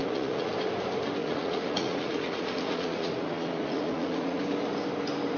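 Wire whisk beating thick dosa batter in a large bowl, a steady fast rattle and scrape, with a low steady hum behind it.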